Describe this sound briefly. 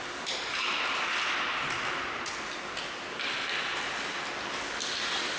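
Ice hockey rink sounds.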